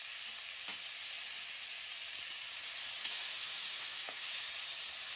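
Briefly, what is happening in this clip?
Onions and tomatoes sizzling steadily in hot oil in a metal kadhai, with garlic paste just added. They are stirred with a perforated metal spoon that knocks lightly against the pan a few times.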